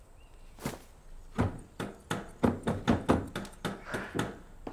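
Kitchen work: a run of irregular wooden knocks and clacks, about a dozen over some three and a half seconds, from knives and utensils striking wooden chopping boards.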